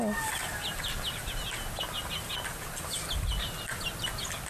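Chickens peeping: many short, high calls repeating a few times a second, with a couple of faint knocks in the middle.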